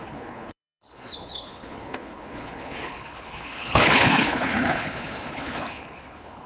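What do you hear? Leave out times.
Mountain bike tyres rolling and crunching over a dirt trail.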